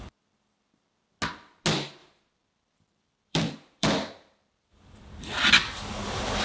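Batter-filled round metal cake pans knocked down on a countertop: two sharp knocks about a second in, then two more about two seconds later, each dying away in a short ring.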